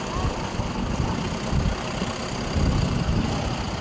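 Small sedan, a Fiat Siena, driving slowly over a muddy, stone-strewn street: engine running at low speed with uneven low rumbling from the tyres on the rough surface.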